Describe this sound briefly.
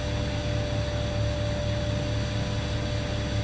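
Grain vacuum running steadily while moving soybeans, a machine hum with a steady whine.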